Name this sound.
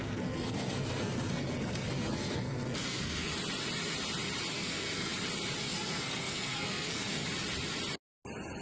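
aircraft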